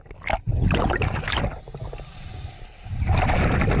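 Water sloshing and splashing around a camera at the water's surface, in two main surges: one about a second in and a louder one near the end.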